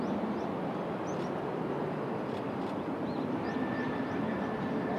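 Small birds chirping now and then over a steady background rumble. A faint steady high tone comes in a little past halfway.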